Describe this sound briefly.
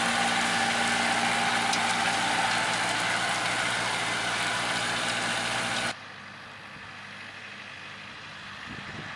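John Deere 6130R tractor's diesel engine running steadily under load while pulling a four-furrow plough, gradually getting louder.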